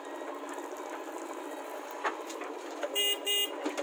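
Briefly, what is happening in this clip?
Diesel engine of a JCB 3DX backhoe loader running steadily under load as its backhoe digs, with scattered sharp knocks.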